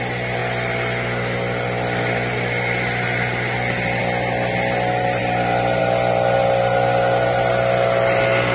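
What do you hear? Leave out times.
Small petrol engine held at high revs.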